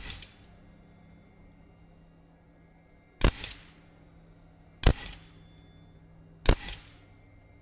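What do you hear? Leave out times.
Four shots from a Karma Airguns SLS .25 caliber pre-charged pneumatic air rifle, each a sharp crack with a brief tail, irregularly spaced.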